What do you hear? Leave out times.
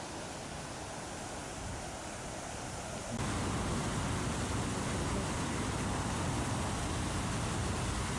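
Fountain water splashing into a stone basin.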